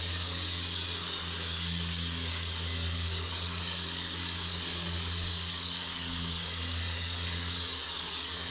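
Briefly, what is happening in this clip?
Harbor Freight dual-action polisher with a foam pad running steadily while polishing a jet ski's hull, its motor hum wavering slightly in strength.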